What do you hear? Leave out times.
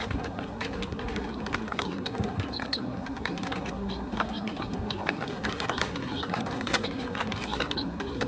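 Baby chicks peeping in many short, high chirps, mixed with frequent light taps of beaks pecking feed off paper, over a steady low hum.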